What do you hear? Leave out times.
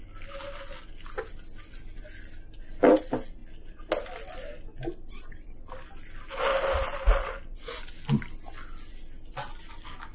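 People eating fast food at a table: scattered small clicks, rustles and chewing sounds as chicken and a sandwich are picked up and handled in paper boxes.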